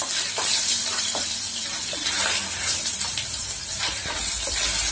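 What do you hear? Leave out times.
Crushed garlic and ginger-garlic paste sizzling in hot oil in a kadai, stirred with a wooden spatula that scrapes and knocks against the pan. The sizzle gradually dies down as the garlic fries.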